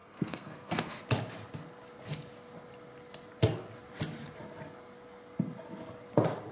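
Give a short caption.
Large kitchen knife cutting up a raw whole chicken on a wooden cutting board: irregular sharp cracks and knocks as the blade goes through the rib bones and strikes the board.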